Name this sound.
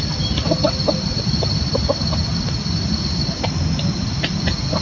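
chicken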